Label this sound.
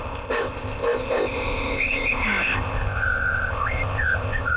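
tractor engine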